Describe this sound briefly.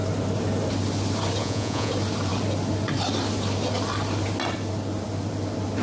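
A steel ladle stirring and scraping frying masala and powdered spices around a steel kadai, with a few sharp clanks of the ladle against the pan, over a steady low kitchen hum.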